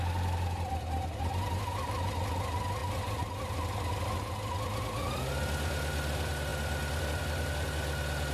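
1987 Honda CBR600F Hurricane's inline-four engine running on choke just after a cold start, idling steadily. About five and a half seconds in, the engine speed climbs a step and holds there.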